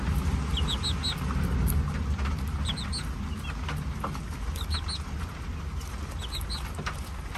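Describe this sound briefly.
Young chicks peeping in short, high chirps, over and over at irregular intervals while they peck at an ear of corn, over a steady low rumble.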